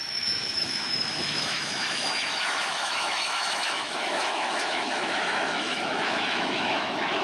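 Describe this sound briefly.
Twin turbofan engines of a Cessna Citation CJ3 business jet at take-off power as it rolls and climbs away.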